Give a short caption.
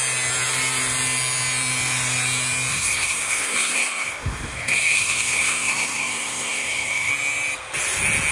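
Angle grinder with a thin cut-off disc cutting stainless steel trays: a steady motor whine over the hiss of the disc grinding through the metal.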